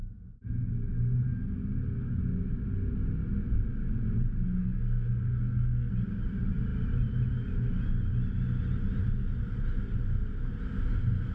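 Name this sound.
truck exhaust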